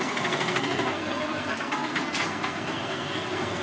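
Street background of vehicle engines and traffic, with faint voices. A few short scrapes and clicks from a spoon working a filling in a steel bowl come a little past the middle.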